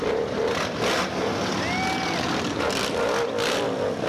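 A group of cruiser motorcycles riding past in a column, their engines running loudly and steadily.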